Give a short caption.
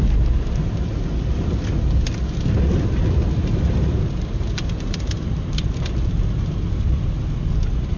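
Heavy rain pouring down in a thunderstorm.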